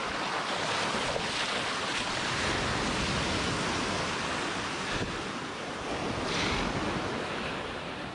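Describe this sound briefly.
Breaking surf washing in around a microphone held low at the water's edge, with wind buffeting the microphone.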